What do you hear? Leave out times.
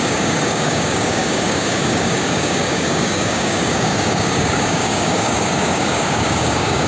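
River water pouring over a low concrete weir and rushing through rocky rapids, a steady, unbroken rush of water.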